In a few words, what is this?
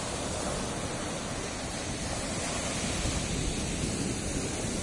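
ocean waves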